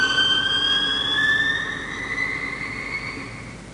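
Solo violin holding one faint, high bowed note that slides slowly upward in pitch and fades away near the end: the dying last note of the piece.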